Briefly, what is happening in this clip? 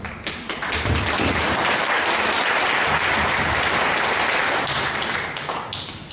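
Audience applause in a hall.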